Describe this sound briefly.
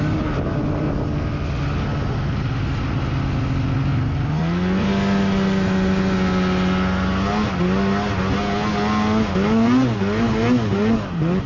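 Ski-Doo Summit X snowmobile's turbocharged two-stroke engine running steadily.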